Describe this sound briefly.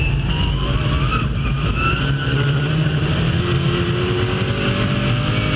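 Dirt-track race car engine heard from inside the cockpit at racing speed, running loud, its pitch climbing and dropping again several times as the driver goes on and off the throttle around the laps.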